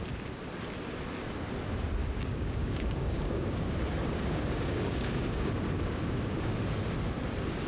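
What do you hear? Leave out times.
Surf washing against the boulders of a rock jetty, with wind buffeting the microphone.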